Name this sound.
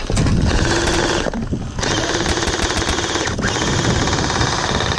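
gel blaster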